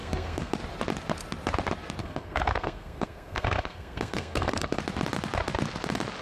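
Aerial firework shells bursting in quick succession: a dense run of sharp bangs and pops, several a second.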